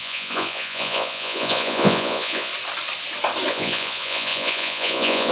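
Kitchen tap running into a sink while greens are rinsed, a steady splashing hiss with a few light knocks of bowl and hands.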